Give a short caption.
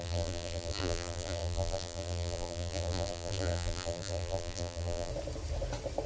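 Hot ghee in a steel pan bubbling and sizzling softly as gram flour is spooned into it, with a few sharp clicks of the spoon against the pan, over a steady low hum.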